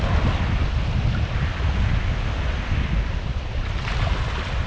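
Wind buffeting the microphone over small waves washing in shallow water, with a brief splash of feet and a thrashing stingray a little before four seconds in.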